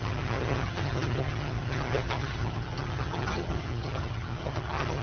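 A motorboat under way: the boat's motor gives a steady low drone, with wind buffeting the microphone and water rushing along the hull.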